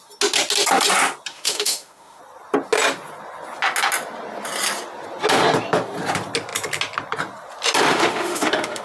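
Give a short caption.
Steel and friction clutch plates from a 6R80 six-speed automatic transmission's clutch pack clinking against each other and the metal drum as they are pried loose and lifted out by hand. Fast runs of light metallic clicks alternate with several louder clatters.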